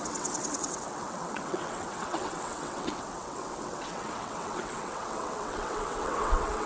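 Insects trilling in short spells of fast, high-pitched pulses over a steady hiss. A low rumble rises near the end.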